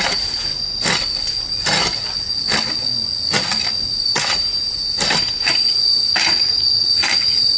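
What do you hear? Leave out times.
Steady high-pitched insect drone.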